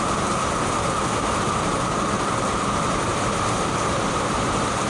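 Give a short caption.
Heavy rain pouring down steadily: an even, unbroken hiss.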